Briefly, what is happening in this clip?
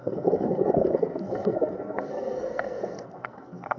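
Scuba diver breathing through a regulator underwater.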